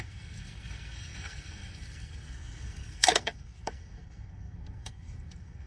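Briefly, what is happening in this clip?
Needle-nose pliers clicking on a small hose and its clamp under a car's hood: scattered light metal ticks.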